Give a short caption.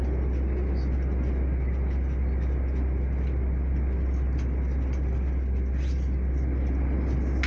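Steady running noise of a passenger train at speed, heard from inside the carriage.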